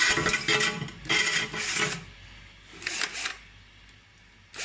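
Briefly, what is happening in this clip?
Cordless drill with a diamond core bit grinding a hole through 6 mm glass under a trickle of cooling water: a steady gritty grinding hiss at low speed.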